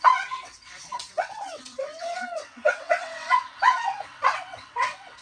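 A dog whining and yipping in a string of short cries that rise and fall in pitch, as if trying to speak.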